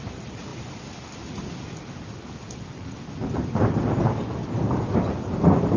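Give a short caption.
Thunder rolling over steady rain.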